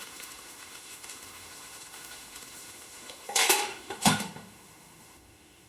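Fish curry bubbling at a simmer in a non-stick kadai. A steel-rimmed glass lid is then set on the pan, with a scrape and a sharp clank about four seconds in. After that the simmering is quieter under the lid.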